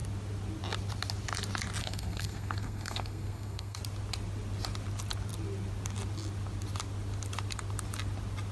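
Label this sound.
foil wrapper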